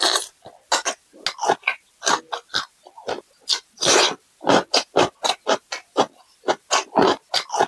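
A man chewing food close to a clip-on microphone: short, irregular mouth sounds, about two or three a second, with brief silences between.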